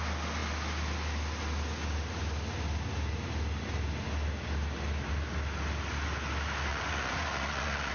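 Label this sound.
train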